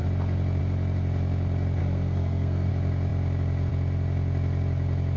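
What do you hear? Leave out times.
Acura RSX's 2.0-litre four-cylinder engine through a GReddy 70 mm full titanium exhaust with no resonator, idling steadily.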